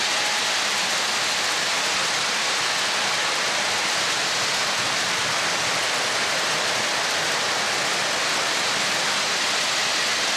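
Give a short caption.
Steady rushing roar of an O-gauge model freight train running on three-rail track, the wheels and motors of the Burlington diesel and its cars rolling along continuously.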